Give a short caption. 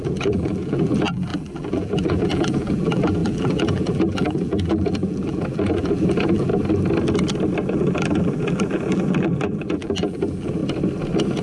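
Hailstorm: heavy rain and hail pelting down in a dense steady rush.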